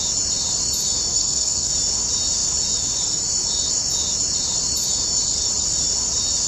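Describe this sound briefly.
A steady, unbroken chorus of high-pitched chirping insects, with an even, fast pulsing texture that does not change.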